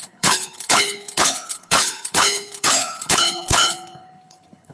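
Cowboy action shooting: a rapid string of about ten gunshots, roughly two a second, each answered by the ringing clang of a struck steel target, the plates ringing at different pitches. The string stops about three and a half seconds in.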